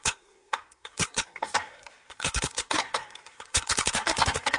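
Paintball marker firing: a few single shots, then fast strings of shots about two and a half seconds in and again near the end.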